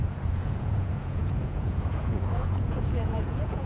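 Wind blowing on the microphone aboard a boat on choppy open sea: a steady low rumble with the wash of the sea. Faint voices come through in the middle.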